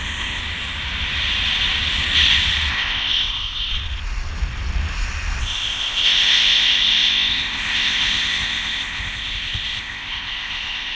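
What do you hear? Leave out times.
Wind rushing over the microphone in flight under a speedflying miniwing: a steady low rumble with a hiss that rises and falls, dropping away briefly a few times.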